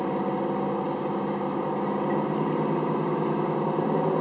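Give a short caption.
Diesel engines of a LARC-LX amphibious cargo vehicle running steadily as it drives down the beach into the shallows.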